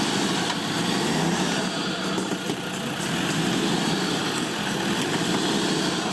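Land Rover Defender 4x4's engine running steadily as the vehicle climbs a dirt bank on a taut winch line.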